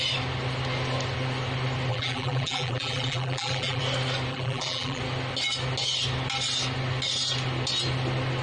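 Metal ladle scraping the inside of a metal wok as the last of a sauce is scooped out, in a series of short scrapes, over a steady low hum.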